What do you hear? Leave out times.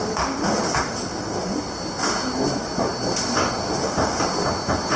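Pizza dough being pressed and stretched by hand on a floured counter: irregular soft taps and knocks over a steady background hiss with a faint high whine.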